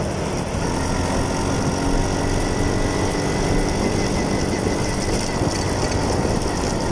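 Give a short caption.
Rusi Mojo 110 mini bike's small engine running on the road, its pitch rising and falling with the throttle over a steady rush of wind noise.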